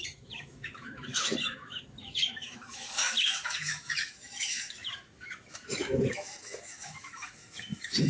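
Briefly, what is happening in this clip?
Budgerigars chirping and chattering in short, scattered calls.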